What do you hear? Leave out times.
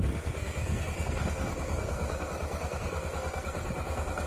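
Honda XR250 Tornado's single-cylinder four-stroke engine idling steadily.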